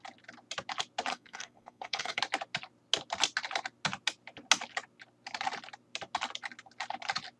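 Typing on a computer keyboard: quick runs of keystroke clicks in bursts, with short pauses between them.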